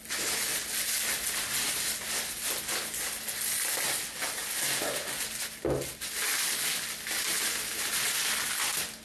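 Plastic bubble wrap being crinkled and pulled off a saber hilt, a continuous crackling rustle. There is one sharp knock about five and a half seconds in.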